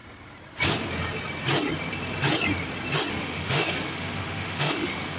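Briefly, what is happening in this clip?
Diesel truck engine running.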